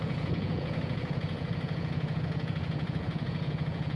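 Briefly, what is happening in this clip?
Motor vehicle engine running steadily on the move, with road traffic noise.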